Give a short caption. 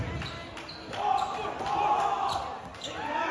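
Basketball game sounds in a gym: a ball bouncing on the hardwood floor during play, over the talking and shouting of spectators in the stands.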